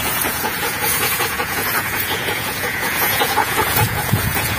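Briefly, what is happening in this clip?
Belgian Malinois dog panting.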